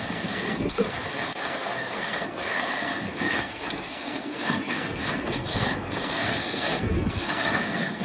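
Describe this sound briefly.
Hand-held turning tool cutting a spinning wooden blank on a lathe: a continuous rasping shave of wood, broken by many short dips as the cut lightens or the tool lifts.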